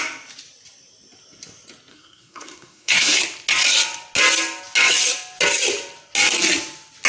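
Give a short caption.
Metal spatula scraping and knocking against a large metal wok while stir-frying rice.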